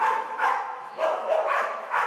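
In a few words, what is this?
dog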